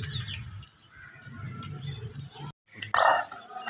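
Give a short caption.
Peeled garlic cloves being pounded with a wooden pestle in a wooden mortar.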